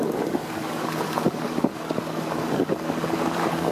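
A vehicle driving on a gravel road: tyres rolling over loose stones with a few sharp clicks, a steady engine hum, and wind noise on the microphone held out of the window.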